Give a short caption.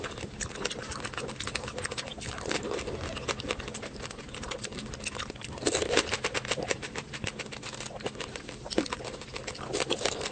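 Close-miked eating: crisp bites and crunching of fried street-food snacks, with chewing between bites.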